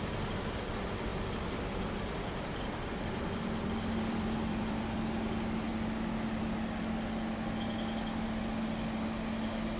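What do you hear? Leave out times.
New Holland tracked combine harvester with a MacDon header harvesting beans at close range.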